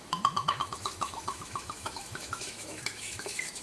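Grain alcohol glugging out of a bottle neck into a glass jar of lemon peels: a quick run of gurgles, about eight a second, that thins out toward the end. A single light knock comes near the end.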